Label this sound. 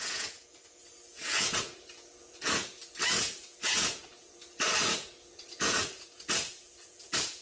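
impact wrench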